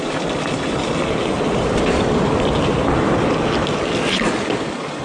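Filleting knife slicing along a fish on a wooden board, a soft crackling scrape with a few small clicks and a louder scrape about four seconds in.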